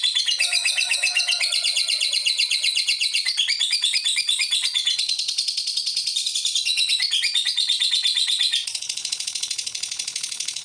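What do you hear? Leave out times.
Lovebird singing a long, unbroken, very rapid chattering trill ("ngekek panjang"), high-pitched, its pitch swooping up and down in places.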